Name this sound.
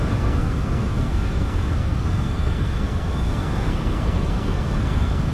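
motorcycle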